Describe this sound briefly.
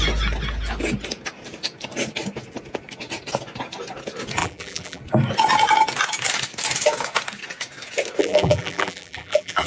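Light tableware handling: scattered clicks and clinks of chopsticks against bowls.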